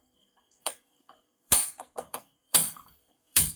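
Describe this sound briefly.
Irregular sharp knocks and clicks in a kitchen, about a dozen.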